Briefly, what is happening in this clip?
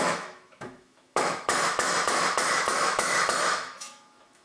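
Hammer rapidly tapping a wooden board held against a black stove pipe and its trim ring to drive the pipe into the wall.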